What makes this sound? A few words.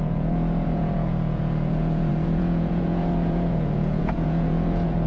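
UTV engine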